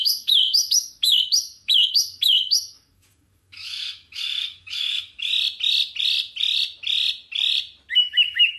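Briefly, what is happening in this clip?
Caged wambi mini songbird singing loud and clear.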